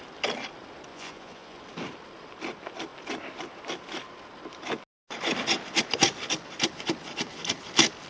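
A fixed-blade TFK T8 knife scraping and shaving bark off a fallen log in short, irregular strokes. After a brief cut-out a little past halfway, the strokes come quicker and louder.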